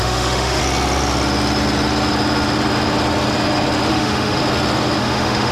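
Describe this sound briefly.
Old tractor's diesel engine running steadily at full throttle while the tractor drives along.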